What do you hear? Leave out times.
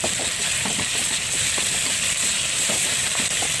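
Ground spice paste with galangal, kaffir lime leaves and lemongrass sizzling in oil in a wok as it is sautéed until fragrant, with steady hiss. A metal spatula scrapes and taps against the pan as it is stirred.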